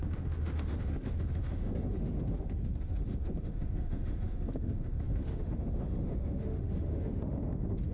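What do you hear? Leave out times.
Fishing boat's engine running steadily under way, with wind buffeting the microphone.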